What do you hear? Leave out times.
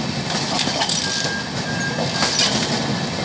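Passenger train coaches rolling past close by: a steady rumble and hiss of wheels on rail.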